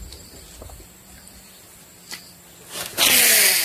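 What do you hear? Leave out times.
Fishing reel being cranked to retrieve a lure, giving a fast, even clicking.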